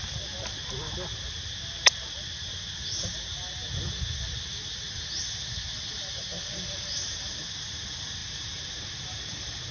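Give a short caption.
Steady shrill chorus of insects.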